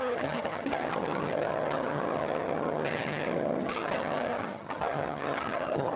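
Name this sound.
skateboard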